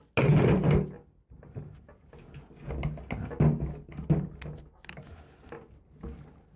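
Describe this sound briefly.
Hammer striking a screwdriver wedged behind a seized car A/C compressor clutch plate to tap it off its shaft.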